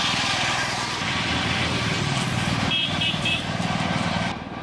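Single-cylinder diesel engine of a two-wheel tractor pulling a trailer, running with a fast, even beat as it passes. A horn gives three short toots about three seconds in. The engine sound drops off abruptly near the end.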